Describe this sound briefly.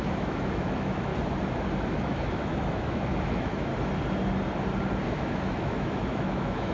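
V/Line VLocity diesel railcars running at the platform.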